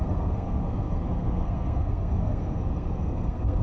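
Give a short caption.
Steady low rumble of a truck driving, engine and tyre noise heard from inside the cab.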